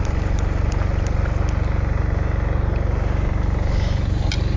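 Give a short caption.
A steady low mechanical hum, like a distant engine, runs throughout.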